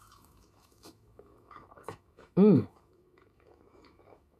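Close-miked biting and chewing of crispy fried chicken: a bite into a drumstick, then faint crunches and wet mouth sounds, with one brief vocal sound from the eater a little past halfway.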